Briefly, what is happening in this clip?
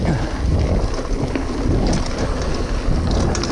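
Wind buffeting the microphone and mountain bike tyres rolling over a dirt trail on a descent.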